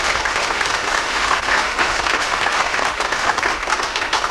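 Theatre audience applauding: many hands clapping together in a steady, dense patter.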